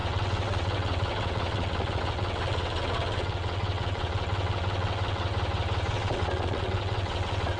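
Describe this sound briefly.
Forklift engine idling steadily, a deep even hum with a faint knock.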